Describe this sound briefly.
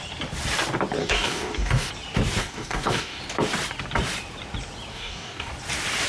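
An angle broom sweeping a dusty plywood floor: scratchy bristle swishes.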